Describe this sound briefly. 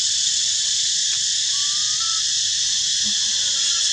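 Loud, steady, high-pitched drone of forest insects.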